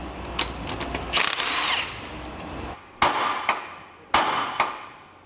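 Cordless impact wrench run in short bursts on a car's wheel nuts, then several sharp knocks, three louder ones about a second apart.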